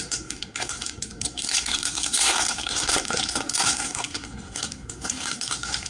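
Wrapper of a Topps baseball card pack crinkling and tearing as it is peeled open by hand. It is a run of irregular crackles, loudest in the middle.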